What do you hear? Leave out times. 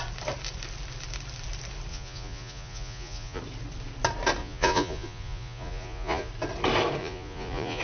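Egg and cabbage omelette frying in a stainless steel pan with a steady low sizzle, broken by several clinks and knocks of a steel lid and a ceramic plate against the pan as the omelette is turned out.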